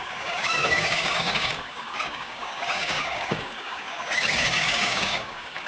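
Electric motor and geared drivetrain of an RC scale crawler whining in three bursts as the throttle is applied while it climbs, with a single sharp click between the second and third bursts.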